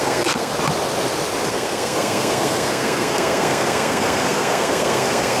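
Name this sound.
waterfall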